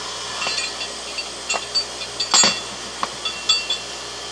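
Metal rigging hardware, a shackle and hook, clinking as it is handled against the block and bench: a series of light, ringing metallic clinks, the loudest about two seconds in.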